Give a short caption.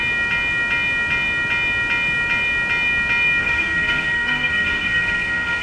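Railroad grade-crossing bell ringing steadily in quickly repeated strikes as the crossing activates.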